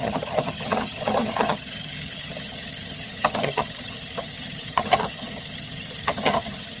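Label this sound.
toy timer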